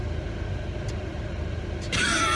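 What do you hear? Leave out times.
Car engine idling, heard from inside the cabin as a steady low hum.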